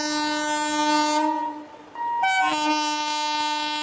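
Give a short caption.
Indian Railways express locomotive's horn sounding a series of about five long blasts with short toots between them as the train approaches.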